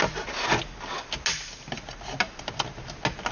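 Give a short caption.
Plastic car door trim being pried and handled as the door panel and armrest switch bezel come apart: irregular clicks, rubs and scrapes.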